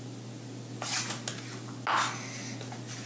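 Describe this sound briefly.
Kitchen knife chopping onion on a wooden cutting board while dicing: irregular sharp knocks of the blade on the board, with a couple of short pauses.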